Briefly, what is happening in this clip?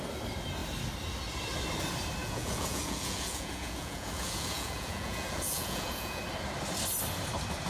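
A train passing close by on the rails.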